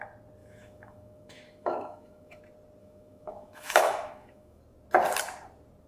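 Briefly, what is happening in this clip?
Chef's knife chopping vegetables on a wooden cutting board.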